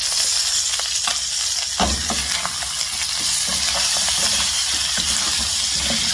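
Chicken pieces sizzling in hot oil as they brown, with a wooden spatula stirring them and making frequent short scrapes and knocks against the pan, one louder knock about two seconds in.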